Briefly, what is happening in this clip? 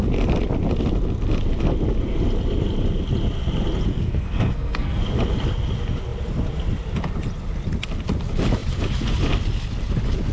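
Wind buffeting the microphone on a moving bicycle, a steady low rumble with frequent small rattles and clicks.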